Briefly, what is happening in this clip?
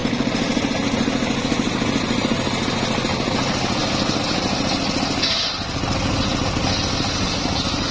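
Homemade circular saw bench running steadily while its large blade rips a mahogany plank lengthwise. A high cutting whine comes and goes as the board is fed through.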